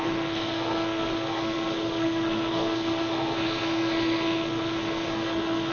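Steady hiss with a constant hum under it, unchanging throughout, with no other sounds.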